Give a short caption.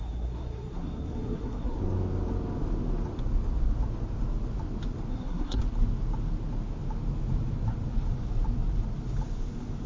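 Cabin noise of a 2018 Toyota C-HR with its four-cylinder engine and CVT, driving on the road.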